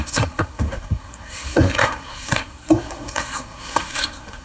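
Tarot cards being handled and laid down on a surface: an irregular run of sharp taps and slaps with paper rustling, the loudest slap a little under two seconds in.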